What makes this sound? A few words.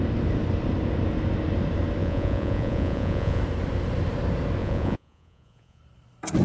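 boat engine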